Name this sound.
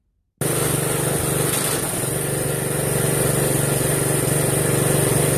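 lawn tractor engine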